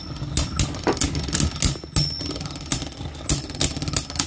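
Two Beyblade Burst tops, Roar Bahamut and Prominence Valkyrie, spinning against each other in a plastic stadium, their rims clashing in a rapid, irregular run of sharp clicks, some with a brief high ring.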